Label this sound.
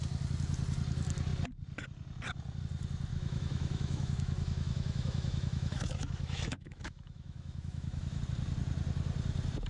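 ATV engine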